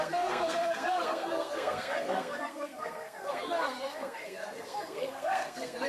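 Several people talking over one another in indistinct chatter, with no single voice standing out.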